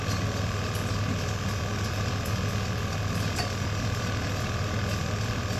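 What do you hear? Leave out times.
A steady low mechanical hum, like a running fan or appliance.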